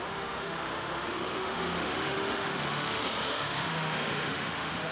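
A car passing close by on a city street, its noise swelling to a peak about three seconds in and then fading, over steady street ambience.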